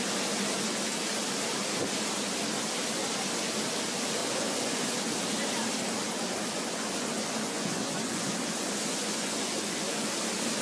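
Hurricane wind and driving rain: a loud, steady rushing noise that does not let up.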